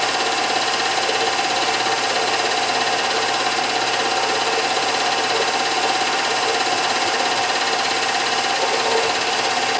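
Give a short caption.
Movie projector running: a steady, unchanging mechanical whirr of its motor and film-advance mechanism.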